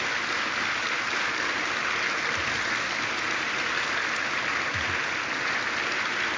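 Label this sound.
audience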